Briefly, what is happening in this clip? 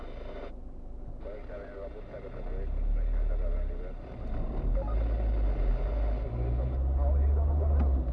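Muffled voices from a car radio playing inside the car's cabin.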